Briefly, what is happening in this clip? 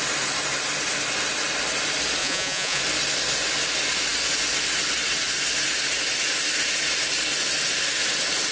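1000 W fiber laser cutting machine cutting through 5 mm stainless steel sheet: a steady hiss of the assist gas and cut at the nozzle, with a faint low machine hum underneath.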